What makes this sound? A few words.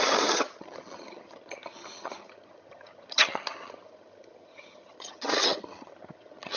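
eating noodles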